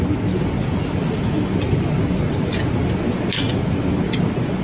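A few sharp plastic clicks, about six spread over the stretch with the loudest a little past three seconds in, as a small plastic saline bottle is handled and twisted in gloved hands, over a faint steady room hum.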